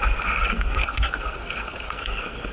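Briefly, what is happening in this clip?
Scuba breathing heard underwater.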